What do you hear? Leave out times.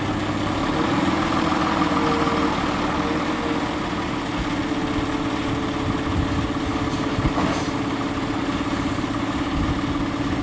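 Fire-engine engines, a Renault Manager G270 and a Żuk GLM, running steadily at idle in their garage bays.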